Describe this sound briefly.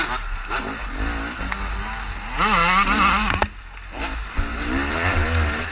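Honda XR400 dirt bike's single-cylinder four-stroke engine racing over rough ground, its revs rising and falling quickly with the throttle.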